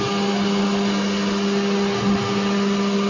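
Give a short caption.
OMNI CNC router spindle running steadily as its bit carves a 3D relief into an aluminium plate. It makes a constant tone over dense cutting noise.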